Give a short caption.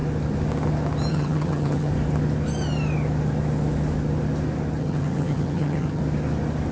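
A young kitten mewing.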